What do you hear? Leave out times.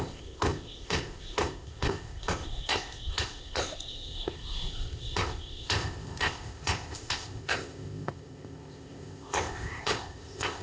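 Wood chisel being struck over and over, each blow a sharp knock as the blade is driven into the wood to pare away waste along a marked curve.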